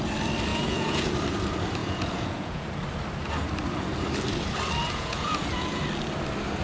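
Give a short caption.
Brushless motor and drivetrain of an Axial SCX10 III 1/10-scale RC rock crawler whining, its pitch rising and falling as the throttle changes. Several sharp knocks break in.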